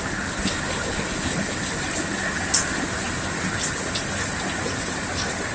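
Steady rain falling, a constant hiss, with a few sharper drops tapping close by, the loudest a little under three seconds in.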